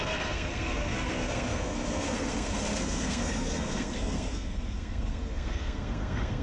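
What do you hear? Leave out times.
Boeing 767-200 jet airliner climbing out at take-off thrust.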